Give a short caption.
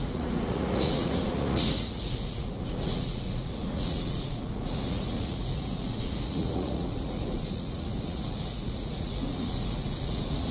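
An MTR Tseung Kwan O Line K-train heard from inside the car while running: a steady low rumble of wheels on rail throughout.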